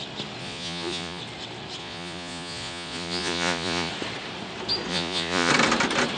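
Cable car gondola in motion, with a steady run of small ticks and rattles and a louder rush of rattling noise about five and a half seconds in.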